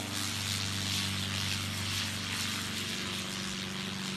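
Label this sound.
light aircraft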